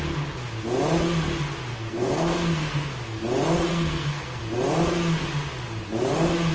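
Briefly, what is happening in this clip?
Mitsubishi Lancer 2.0's four-cylinder engine revved through a newly fitted 'saxophone' rear exhaust muffler.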